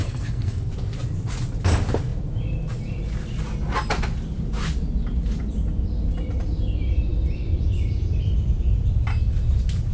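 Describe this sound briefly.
Workshop handling noises at a metal tool chest: scattered clicks and knocks from tools and parts being picked up and set down.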